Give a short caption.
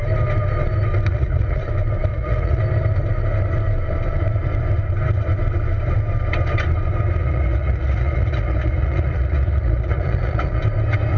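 Peugeot 207 rally car's engine running at speed on a dirt road, heard from inside the cabin: a heavy, steady rumble with the engine note rising and falling gently as the driver works the throttle.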